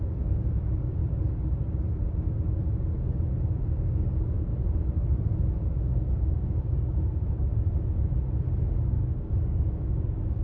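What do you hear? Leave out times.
Steady road noise inside a car's cabin at highway speed: a low, even rumble with a faint steady hum.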